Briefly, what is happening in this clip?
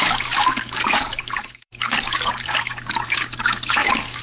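Aquarium water splashing and trickling, as from a filter outflow or air bubbles breaking the surface, over a steady low pump hum.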